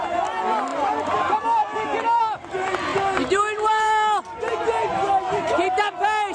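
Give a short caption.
Spectators shouting and cheering, many voices overlapping.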